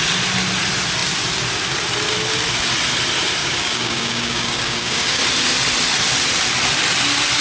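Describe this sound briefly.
Bachmann N-scale diesel locomotives running on Kato track: a steady hiss of small wheels and motors with a thin motor whine. The whine climbs as the speed is turned up.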